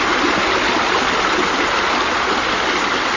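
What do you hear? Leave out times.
Steady running, splashing water spilling into a pool.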